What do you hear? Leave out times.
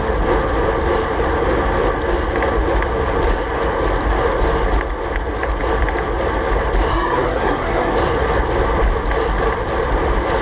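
Steady, loud wind rushing over the microphone of a handlebar-mounted GoPro on a road bike ridden at about 50 km/h.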